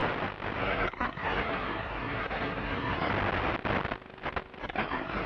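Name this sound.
radio static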